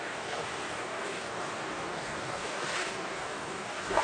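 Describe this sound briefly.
Small sea waves washing up and running back over wet sand at the shoreline in a steady rushing wash, with a few brief sharp ticks from the water.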